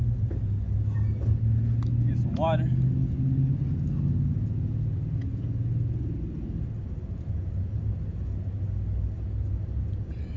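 A steady low rumble of outdoor background noise, with one short warbling call about three seconds in.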